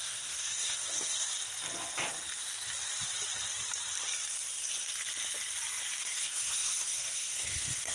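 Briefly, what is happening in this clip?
Cut-up chicken, feet included, sizzling in a hot wok over a wood fire.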